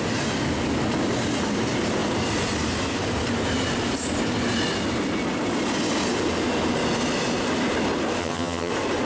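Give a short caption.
CSX intermodal freight train of trailers and containers rolling past close by: a loud, steady rumble of wheels on rail, with clicks as the wheels cross the rail joints.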